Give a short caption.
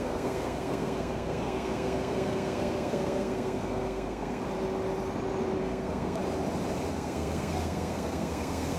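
Compact street sweeper running steadily: a continuous mechanical drone from its engine and sweeping gear, with a steady whine running through it.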